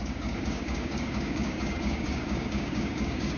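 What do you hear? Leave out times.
KAI CC203 diesel-electric locomotive's engine idling.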